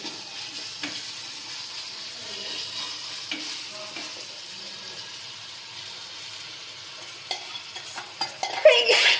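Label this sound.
stirring pan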